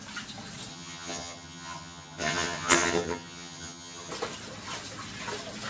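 Kitchen tap running into a stainless steel sink while dishes are washed by hand, with a brief clatter of dishware against the sink about three seconds in.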